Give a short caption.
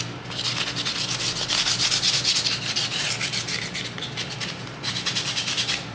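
Sanding: repeated, uneven abrasive rubbing strokes, loudest in the hiss range, over a steady low hum.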